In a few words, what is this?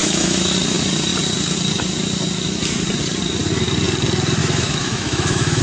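vehicle engine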